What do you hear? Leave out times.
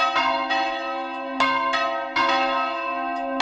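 Church bells swung full circle by hand.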